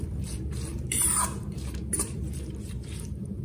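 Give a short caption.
Metal spoon mixing spiced raw chicken pieces in a steel bowl: scattered scrapes and clinks of spoon against bowl over a steady low hum.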